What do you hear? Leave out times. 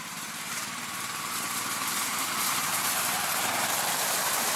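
Engine of a Rybak tracked motor towing unit ('motor dog') running under load as it climbs up a snowy bank, growing steadily louder as it comes closer.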